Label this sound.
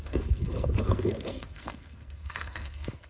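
dry leaves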